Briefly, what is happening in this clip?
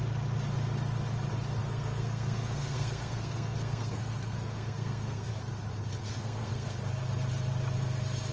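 A motor vehicle's engine drones steadily while driving, heard from inside the cab.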